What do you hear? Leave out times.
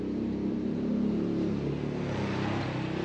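A motor vehicle's engine hum.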